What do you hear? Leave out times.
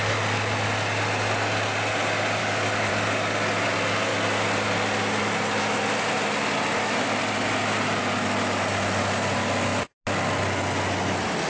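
Diesel engines of two Rába-Steiger articulated tractors running steadily at low speed as they drive along, a continuous low engine hum.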